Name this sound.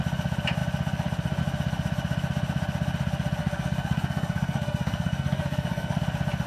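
engine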